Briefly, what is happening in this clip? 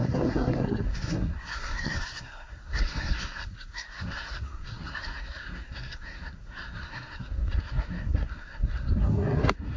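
A flock of geese honking.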